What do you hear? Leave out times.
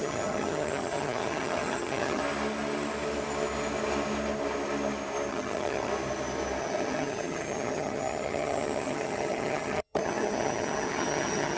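The twin turboprop engines and propellers of a de Havilland Canada DHC-6 Twin Otter floatplane, heard loudly from inside the cabin as it runs on the water.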